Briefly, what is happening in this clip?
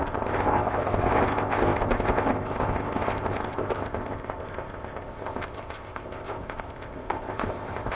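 Jeep Wrangler TJ crawling along a gravel and dry-leaf dirt trail, heard from inside the cab: the engine runs low under a steady crunch and rattle of the tyres over stones and leaves.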